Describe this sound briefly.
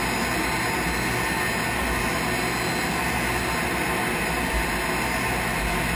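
Steady hiss with an uneven low rumble, the sound of wind and background noise on a wing-mounted camera's microphone; no engine is running.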